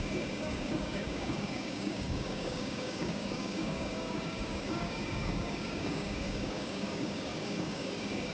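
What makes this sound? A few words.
jet engine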